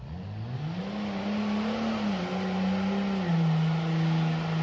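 Diesel Dodge Ram pickup doing a burnout, with the engine revving hard and the rear tyres spinning on the pavement. The revs dip at the start, climb back over the first couple of seconds and hold high, then step down in pitch partway through.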